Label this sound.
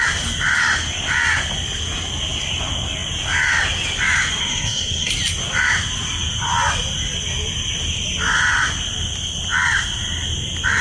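bird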